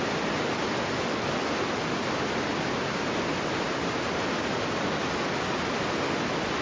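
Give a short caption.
Waterfall rushing steadily down granite cascades, an even, unbroken rush of water.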